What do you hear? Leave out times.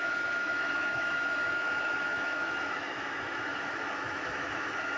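Handheld craft heat tool running.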